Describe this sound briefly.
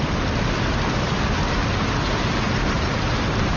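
Shallow river rushing steadily over rocks and a small rapid, an even wash of water noise.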